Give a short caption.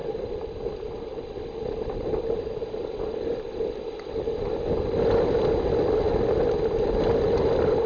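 Rushing wind and rain noise on an outdoor nest-camera microphone, swelling and fading in gusts with low rumbling buffets at the loudest moments.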